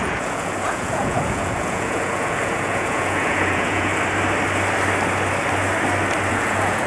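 Steady rushing outdoor background noise with no distinct events, joined by a faint low hum about halfway through.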